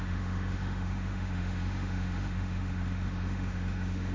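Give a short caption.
2005 Honda CBR1000RR's inline-four engine idling steadily.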